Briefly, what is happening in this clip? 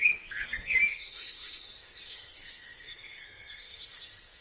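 Birdsong: several birds chirping and trilling at once, some with rapid runs of repeated notes.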